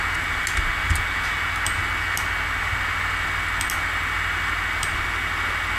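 A handful of sharp computer mouse clicks and a keyboard key press, spread out, over steady microphone hiss and a low electrical hum.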